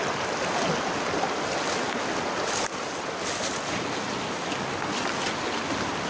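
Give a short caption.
Shallow river flowing over stones: a steady rush of water.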